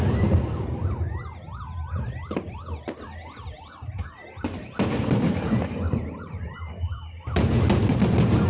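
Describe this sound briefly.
Fireworks display.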